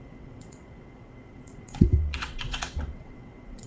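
Typing on a computer keyboard: a couple of faint clicks, then a short run of keystrokes a little after halfway, entering a number into a form field.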